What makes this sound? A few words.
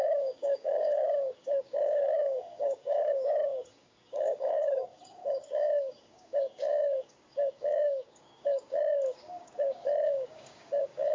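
dove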